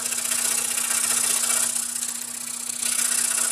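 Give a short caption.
Scroll saw running with a steady motor hum.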